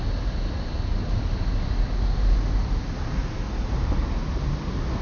essen, rathaus, subway station
An der Untergrundbahn auf Gleis 4. Bahnen fahren herein, stoppen, Türen öffnen sich, Menschen verassen und besteigen den Zug, die Bahn fährt weiter.
At the subway station, track 4. Trains driving in, stop, doors opening, people exit and enter, train drives further drive further
Projekt - Stadtklang//: Hörorte - topographic field recordings and social ambiences
Essen, Germany, 31 May, 18:33